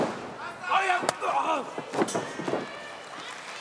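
Sharp smacks of strikes in a wrestling ring: a loud one at the start and lighter ones about a second and two seconds in, with shouting voices in between.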